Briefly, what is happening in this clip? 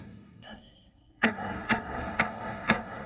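Cordless impact wrench run in two short bursts on gearbox housing bolts.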